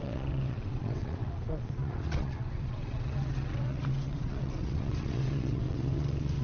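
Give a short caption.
Steady low rumble of a motor vehicle engine running close by, with people talking over it.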